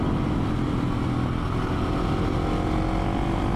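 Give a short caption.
Husqvarna 701 supermoto's single-cylinder engine under way while ridden.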